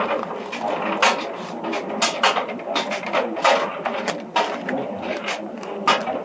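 Clear plastic bag crinkling and rustling as plastic tubing is pulled out of it and handled, with a few louder sharp crackles about a second apart.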